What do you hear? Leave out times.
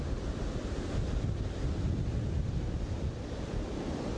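Ocean surf breaking on a sandy beach, mixed with wind buffeting the microphone: a steady wash of noise, heaviest in the low end, with no distinct knocks.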